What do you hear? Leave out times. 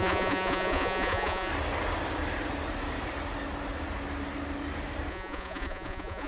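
Amtrak passenger train headed by three GE P42DC diesel locomotives passing close by.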